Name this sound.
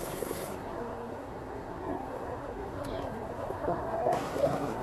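hose valve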